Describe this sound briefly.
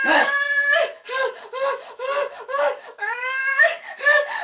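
A high-pitched voice crying: a couple of long sliding wails.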